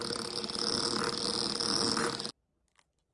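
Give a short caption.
Electric hand mixer with wire beaters running in a glass bowl, creaming butter and sugar.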